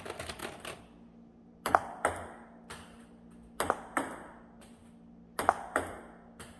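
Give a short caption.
Table tennis ball and racket in repeated self-fed backhand flicks.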